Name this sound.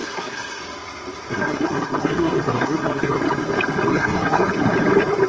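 scuba bubbles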